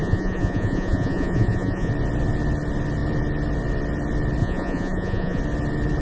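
Steady electrical hum, several constant pitches held without change, over faint room noise.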